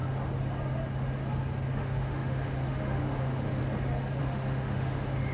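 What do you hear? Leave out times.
Steady low hum of restaurant background noise with faint voices in it, while noodles are slurped from a bowl.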